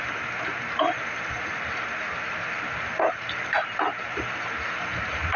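A ladle stirring a simmering pan of pechay and sardines in broth, knocking against the pan about five times, over a steady hiss.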